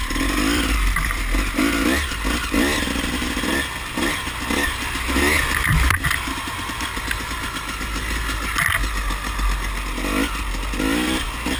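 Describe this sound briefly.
A small off-road vehicle's engine running along a rough dirt trail, its pitch rising and falling as the throttle opens and closes. Sharp knocks and rattles come from the machine jolting over bumps.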